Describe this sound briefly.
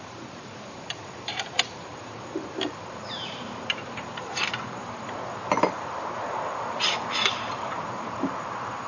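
Scattered sharp clicks and clanks of steel target-stand legs and bolts being handled and tightened during assembly.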